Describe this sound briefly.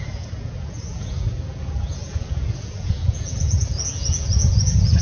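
Wild birds calling.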